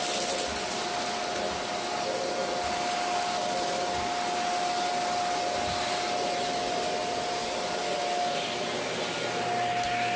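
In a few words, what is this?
vacuum cleaner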